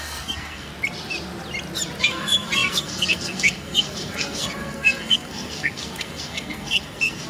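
Several young game-bird chicks peeping: a quick run of short, high chirps, several a second, over a low steady hum.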